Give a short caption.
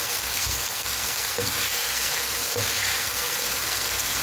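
Raw chicken pieces and onions sizzling in hot oil in a non-stick pan, stirred with a wooden spatula that now and then scrapes and knocks against the pan.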